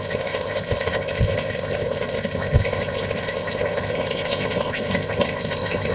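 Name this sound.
water tap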